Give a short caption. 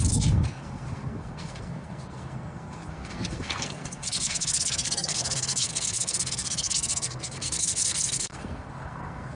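Wet-sanding a carbon fiber shift surround by hand with fine-grit wet/dry sandpaper: stretches of scratchy rubbing strokes broken by short pauses.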